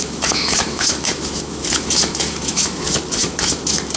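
A deck of tarot cards being shuffled by hand: a quick, continuous run of soft card clicks and slaps.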